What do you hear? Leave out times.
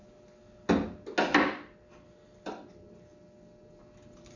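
A few short snips and clicks from a hand tool cutting back the plastic shielding on a wire.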